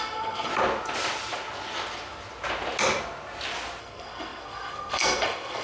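Three darts thrown one after another, each landing in a bristle dartboard with a short, sharp thud, about two seconds apart. The last two hits are the loudest.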